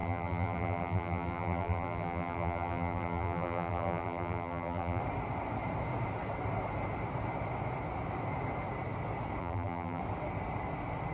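Cabin running noise of a Kawasaki–CRRC Sifang CT251 metro train travelling through a tunnel: a steady rumble and rush of wheels on rail, with a thin, steady high tone above it.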